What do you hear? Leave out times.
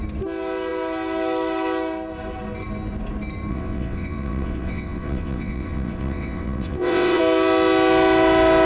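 Union Pacific diesel freight locomotive sounding its multi-note air horn in four blasts (long, short, long, long), the last two the loudest, as it approaches and passes. Underneath runs the steady rumble of the locomotive and its rolling freight cars.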